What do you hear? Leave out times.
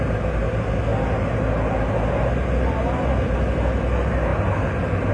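Steady engine and road rumble inside the cabin of a moving UV Express passenger van. Faint voices or a radio can be heard under it.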